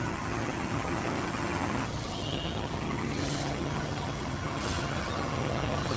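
Steady rumble of road traffic, with long-handled brooms sweeping the road surface in the second half: a brief scratchy swish about every second or so.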